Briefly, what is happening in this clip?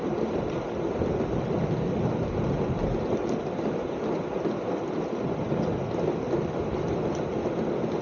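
Steady rain falling on a corrugated metal roof: an even rush of noise with faint ticks from single drops.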